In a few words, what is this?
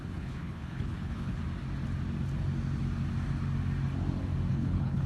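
engine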